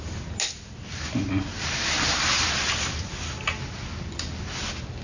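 Handling noise from play-yard parts: a sharp click, then a couple of seconds of rustling and sliding, with a few small ticks, as a tube is worked into the end of the nylon-covered frame.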